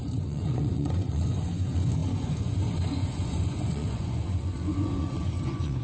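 A loud, steady low rumble with no clear pitch or rhythm, with a faint steady tone coming in near the end.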